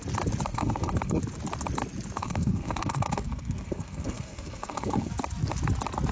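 Rapid bursts of clicking and rattling from a moving e-bike, coming in short runs with brief gaps, over a low wind rumble on the microphone.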